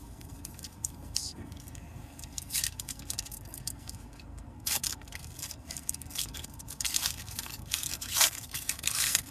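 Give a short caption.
Foil wrapper of a trading-card pack torn open and crinkled by hand.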